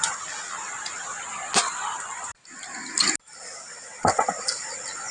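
A few sharp knocks and clicks about a second apart, the loudest nearly four and a half seconds in and followed by two or three lighter ones, over a faint steady hiss. The sound cuts out briefly about two and a half seconds in.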